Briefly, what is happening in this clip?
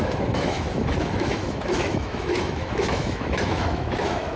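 Empty log wagons of a freight train rolling past, wheels clicking and clattering over rail joints and points over a steady rumble.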